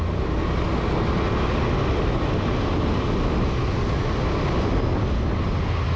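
Motorcycle engine running under way on the road, its low drone under a steady rush of wind and road noise over the microphone.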